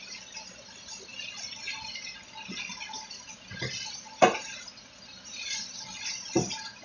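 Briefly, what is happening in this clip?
Fried tofu and potatoes being stirred in a frying pan with a wooden spoon. There is a faint sizzle, with a few sharp knocks of the spoon against the pan.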